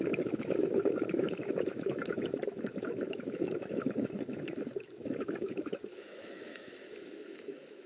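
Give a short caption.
Scuba regulator breathing heard underwater.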